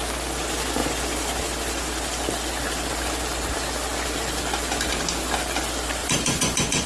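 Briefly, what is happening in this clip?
Thick spiced berbere sauce simmering in a nonstick frying pan, a steady soft sizzle and bubbling.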